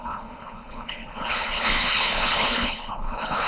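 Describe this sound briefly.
A person breathing heavily close to the microphone.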